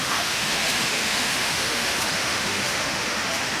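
Steady, even hiss of outdoor background noise, with faint voices murmuring.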